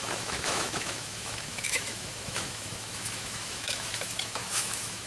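A handful of short, scattered rustles and light clicks, with a faint steady background between them.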